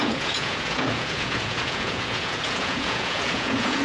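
Steady rain, with a few short knocks and clicks of the tiller's back wheels being handled, the loudest about a second in.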